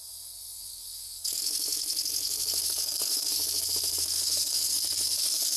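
Model steam machinery running on compressed air: a steady hiss of air with a fast, fine rattling beat. The hiss jumps louder about one and a half seconds in.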